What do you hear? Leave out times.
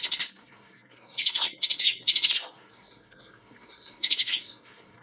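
Ciblek gunung (hill prinia) singing.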